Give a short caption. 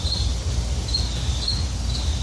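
A 1985 Hunter Original ceiling fan, with an oil-bath motor, runs with a steady low hum. Faint, short high chirps come and go at uneven intervals.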